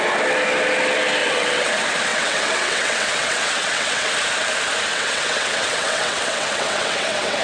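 O-gauge three-rail model freight train rolling past close by, its wheels running on the track in a steady, even rolling noise.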